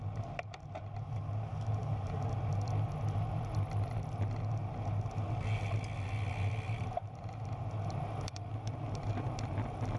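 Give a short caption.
Wind buffeting the microphone of a bike-mounted action camera, with road-bike tyres rolling on asphalt: a steady low rumble.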